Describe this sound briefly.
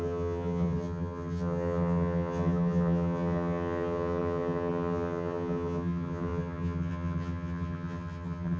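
A manual sports car's engine under hard acceleration, heard from inside the cabin. The pitch climbs through the gears.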